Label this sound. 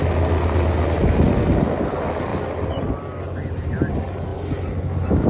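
wind noise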